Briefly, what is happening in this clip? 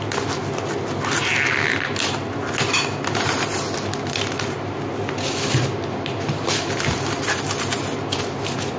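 Plastic cling film pulled off its roll, torn and pressed over a glass bowl.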